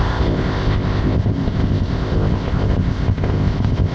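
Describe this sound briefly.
Loud, steady wind buffeting on the microphone while travelling in a moving vehicle, heaviest in the low end.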